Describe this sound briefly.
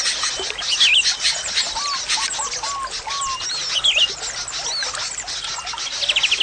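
Sooty-headed bulbuls singing.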